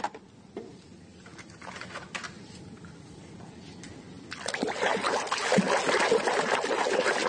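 A few faint clicks of plastic toys being picked up and handled. Then, just over halfway through, a hand swishes a mud-covered toy road roller through a basin of water, sloshing steadily.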